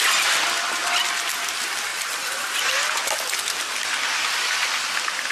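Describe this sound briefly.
Outdoor ambience.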